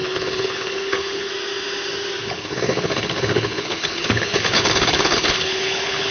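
Electric hand mixer running steadily, its beaters whisking butter, oil, sugar and eggs in a stainless steel bowl. The motor hum gets rougher and louder about two seconds in.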